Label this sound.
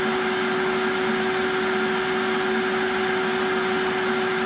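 food processor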